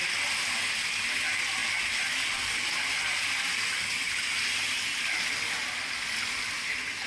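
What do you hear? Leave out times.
Swimming-pool water running and lapping: a steady hiss of moving water with light splashing.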